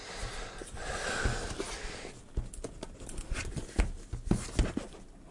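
Cardboard product box being handled and turned over: faint rustling and scraping with scattered light knocks and taps, more of them in the second half, as the box is worked open.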